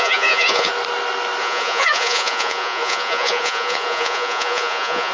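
Audio sped up four times: a steady electrical hum under scattered clicks, with squeaky chirping near the start and a louder short chirp about one and a half seconds in, the sound of voices at four times speed. A brief burst of noise comes near the end.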